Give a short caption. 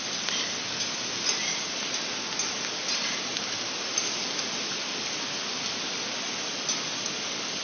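Thin potato slices frying in olive oil on a stainless teppanyaki griddle held at 180 °C: a steady sizzle with scattered small crackles.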